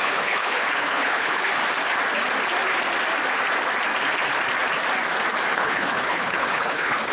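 Theatre audience applauding steadily, a dense wash of many hands clapping for performers taking their bow.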